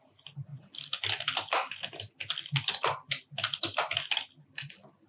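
Typing on a computer keyboard: a quick run of keystrokes entering a line of text, stopping shortly before the end.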